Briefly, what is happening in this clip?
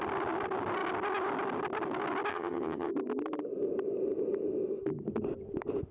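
Underwater sound in a swimming pool, picked up by a submerged camera. There is a steady low hum.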